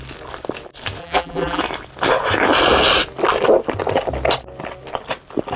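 Close-miked biting and chewing of sweet sauce-glazed fried chicken: crisp crunches of the fried coating with wet chewing, the loudest burst of crunching about two and a half seconds in.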